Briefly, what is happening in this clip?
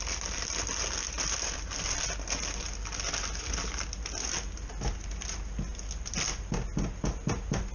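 A plastic bag of brown sugar crinkling and rustling as it is handled, with irregular small clicks.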